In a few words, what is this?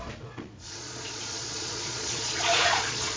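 water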